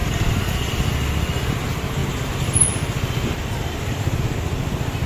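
Busy market-street traffic noise: motorcycles and scooters running close by, a steady low rumble.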